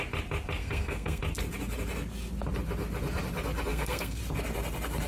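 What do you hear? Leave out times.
Colored pencil scratching across drawing paper in quick, repeated shading strokes, laying down dense colour. The sound is faint.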